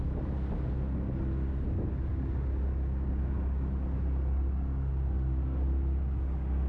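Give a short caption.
Outboard motor of a Trophy 1802 boat running at a steady cruising speed, a constant low hum, with water rushing and splashing along the hull and wind on the microphone.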